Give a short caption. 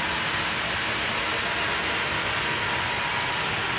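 Large sawmill band saw ripping lengthwise through a huge Japanese cedar (sugi) log as the log carriage feeds it along the track. The noise is steady and unbroken, with a constant hum under it.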